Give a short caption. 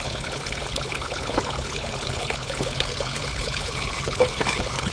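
Steady trickle of water running into the pond, with scattered light clicks and rustles over it.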